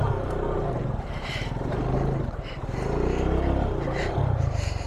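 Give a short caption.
Motorcycle engine running under load and revving up and down in repeated surges as it crawls over rocks through a shallow river crossing.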